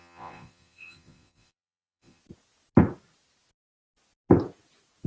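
Spoon knocking against a mixing bowl while stirring dumpling dough: four short knocks, one about two and a half seconds in and three closer together near the end.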